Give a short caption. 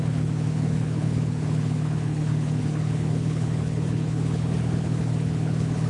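Motorboat engine running steadily at towing speed, with the rush of its wake water.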